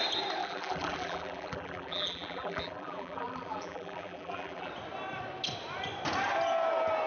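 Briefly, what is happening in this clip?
Live gym sound of a basketball game: a basketball dribbled on a hardwood court amid crowd chatter in a large, echoing hall.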